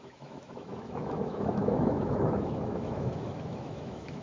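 Thunder from a cloud-to-ground lightning strike a few seconds earlier: a low rumble that swells over about two seconds, then slowly fades.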